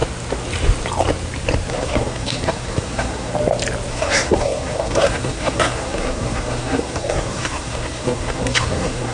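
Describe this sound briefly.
Eating sounds.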